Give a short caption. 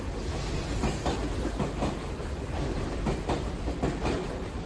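Nankai electric commuter train running past over the station's points and curves: a rapid run of wheel clacks over rail joints and switches.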